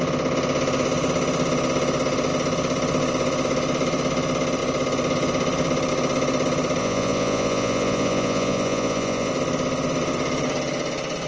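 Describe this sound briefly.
Common rail injector test bench running: its electric drive spins the CP1 high-pressure pump with a steady mechanical hum while the Bosch 0445116022 injector is fired during an automatic test.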